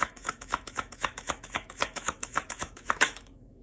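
A deck of tarot cards being shuffled by hand: a steady run of card slaps, about four a second, ending near the end with one louder slap.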